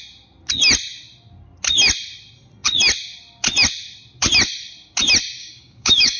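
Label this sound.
parakeet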